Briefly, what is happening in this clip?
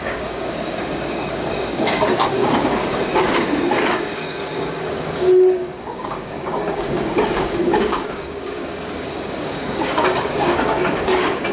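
Street tram running past close by.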